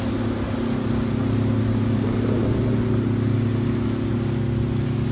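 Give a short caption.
A 50-horsepower outboard motor runs steadily at speed, over the rush of water and wind against the boat.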